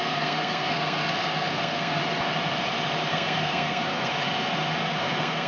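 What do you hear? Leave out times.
Drill press running a carbide end mill through a hardened O1 tool-steel knife blank, too hard for high-speed-steel drill bits: a steady motor whine with the cutter grinding into the metal.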